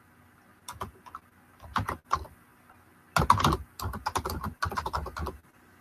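Computer keyboard typing: a few scattered keystrokes about one and two seconds in, then a fast run of keystrokes for about two seconds from around the middle.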